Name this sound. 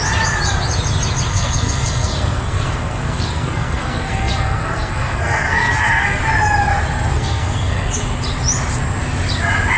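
rooster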